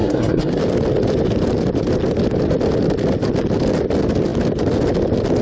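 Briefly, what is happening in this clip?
Motorcycle ridden at steady road speed: constant wind rush on the microphone, with the engine and tyres running beneath it.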